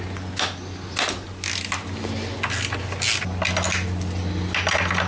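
Ratchet wrench clicking in short runs of rapid ticks as it loosens the 13 mm upper thermostat housing bolt on a BMW E36 M3 engine, with a few single sharp clicks of the tool before the runs.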